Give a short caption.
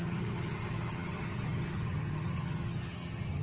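Engine running steadily with a low drone.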